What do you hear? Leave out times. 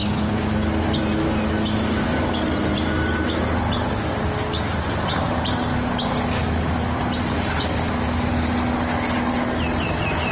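Small birds chirping in quick repeated series, over a steady low rumble.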